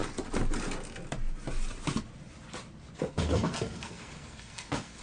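Cardboard shipping case being handled and shrink-wrapped card boxes taken out and set down: scattered knocks and rustles, busier in the first half, with one sharp knock near the end.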